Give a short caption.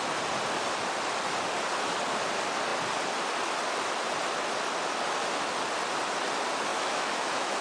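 Creek at flood stage rushing through rapids and a standing wave: a steady, loud rush of whitewater that does not let up.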